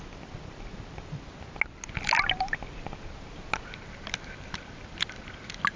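A camera breaking up through the water surface with a sharp tick and a short splash about one and a half seconds in, then scattered sharp drips and small splashes as it bobs at the surface.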